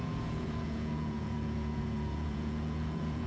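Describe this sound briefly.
An 8 hp four-stroke outboard engine on its stock carburetor runs at a steady speed under load in a test tank, its propeller churning the water.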